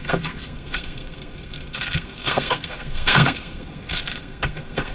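Gloved hands handling a trading-card box and its cardboard and foil-wrapped contents: a series of short rustles and crinkles, loudest a little after three seconds in.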